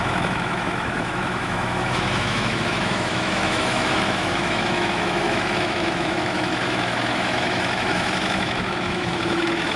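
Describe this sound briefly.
Farm tractor engines running steadily under load as the tractors work through deep mud.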